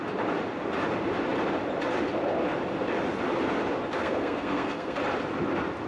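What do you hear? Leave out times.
Hanshin Railway electric train running at speed, heard from on board: a steady rolling rumble with wheels clicking regularly over rail joints.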